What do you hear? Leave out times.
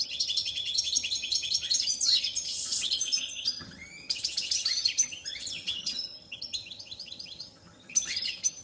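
Balkan goldfinch (Carduelis carduelis balcanica) singing.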